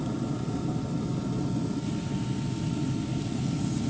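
Steady low mechanical drone with a faint, even hum above it.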